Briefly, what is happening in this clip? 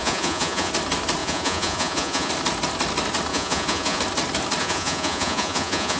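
CNY portable computerized embroidery machine, its covers off, stitching a test design: a rapid, even clatter of needle strokes over the motor's steady hum.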